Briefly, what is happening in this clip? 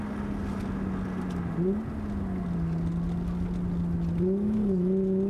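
Alfa Romeo 75's 3.0-litre Busso V6, heard from inside the cabin, pulling in gear while driving.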